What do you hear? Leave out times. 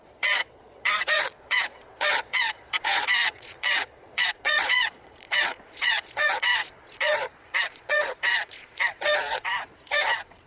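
A flock of taiga bean geese honking in flight.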